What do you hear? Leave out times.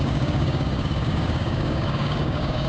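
Vintage motorcycle engine running steadily under way, heard from the rider's own seat, with a strong low rumble and the other bikes of the group riding ahead.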